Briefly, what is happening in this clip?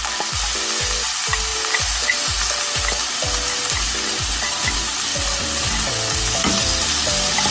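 Cabbage, carrot and canned tuna sizzling as they are stir-fried in a frying pan, the hiss jumping up as the glass lid is lifted. A spatula scrapes and taps against the pan now and then.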